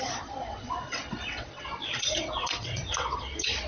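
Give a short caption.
Fingers mixing rice in a stainless steel bowl, with scattered light clicks and taps against the metal.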